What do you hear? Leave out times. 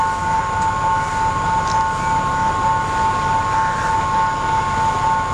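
Sri Lanka Railways S8 diesel multiple unit idling.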